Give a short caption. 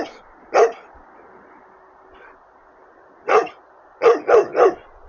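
A dog barking in two runs.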